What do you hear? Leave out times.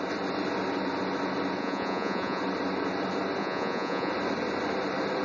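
Steady interior drone of a New Flyer C40LF transit bus running on its Doosan CNG engine, heard from inside the passenger cabin.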